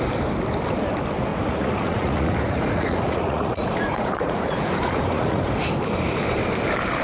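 Steady wash of wind and sea, with a few short clicks about halfway through.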